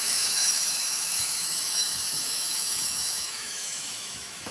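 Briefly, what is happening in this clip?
Handheld angle grinder with an abrasive disc held against a rickshaw wheel rim spinning in a lathe: a steady grinding hiss of disc on metal over the lathe's running.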